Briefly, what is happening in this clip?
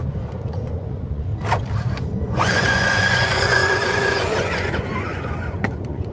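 RC4WD Trail Finder 2 scale crawler's electric motor and gear train whining in two throttle bursts, the pitch rising as each begins and dropping as it eases off, as the truck works against being hung up in mud.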